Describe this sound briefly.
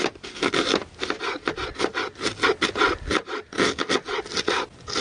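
Large knife chopping a red onion on a round wooden chopping board.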